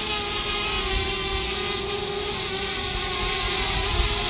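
DJI Spark quadcopter's propellers buzzing steadily as the small drone runs its motors, the pitch wavering only slightly.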